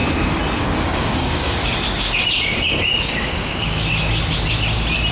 Crowing sounds, Bird calls, Frogs chirping, Early morning
Zoom H2n MS+XY